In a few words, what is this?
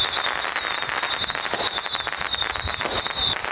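firecrackers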